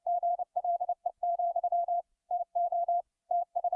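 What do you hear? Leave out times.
Morse code (CW) sent at 30 words per minute as a single pure tone keyed rapidly on and off, with short breaks between words. It spells out the lines "T FLYNN LET DRIVE A SINGLE, TO THE WONDERMENT OF ALL, AND BLAKE, THE MUCH DESPISED, TORE THE CO" of "Casey at the Bat".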